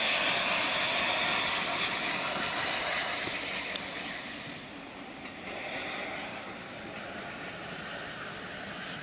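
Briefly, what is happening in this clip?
Somerset & Dorset 7F 2-8-0 steam locomotive 53808 working a passenger train past.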